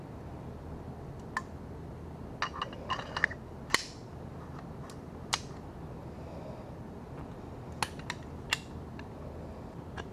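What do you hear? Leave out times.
Steel parts of an 1851 Navy percussion revolver clicking and clinking as it is put back together by hand: the cylinder on its arbor and the barrel fitted to the frame. Scattered sharp metal clicks.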